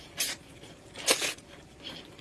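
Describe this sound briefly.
Close-up eating sounds: a woman chewing a soft pancake wrap with meat filling, with irregular wet smacks and clicks of the lips and mouth throughout.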